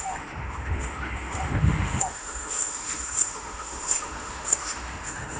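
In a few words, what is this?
flowing water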